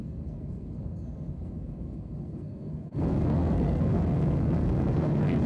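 Steady low rumble of engine and airflow noise inside the cabin of a Thai Smile Airbus A320 in flight. About three seconds in, the noise jumps suddenly to a louder, fuller level where the footage cuts.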